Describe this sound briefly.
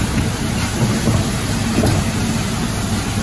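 Steady low hum of kitchen machinery with a few faint clinks.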